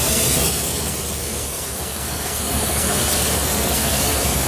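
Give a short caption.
Belt-driven threshing machine running: a steady low hum under a loud rushing noise.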